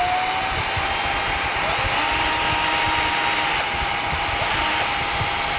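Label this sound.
vacuum cleaner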